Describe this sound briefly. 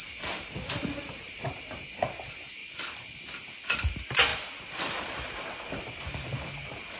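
Steady, high-pitched chorus of forest insects such as crickets, with scattered short knocks, snaps and rustles from someone climbing over rock and pushing through plants.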